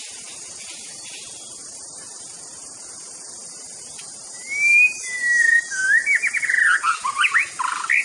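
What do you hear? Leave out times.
White-rumped shama singing loud spells of varied whistled phrases, the notes sweeping up and down.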